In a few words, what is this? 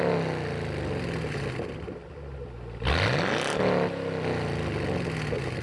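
car exhaust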